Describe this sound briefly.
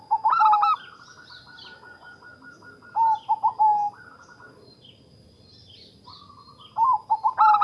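Zebra dove (perkutut) cooing.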